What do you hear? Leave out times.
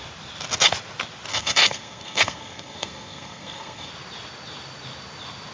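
A long knife blade chopping into coconut husk against a wooden log.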